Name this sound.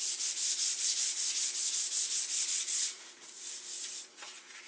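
sanding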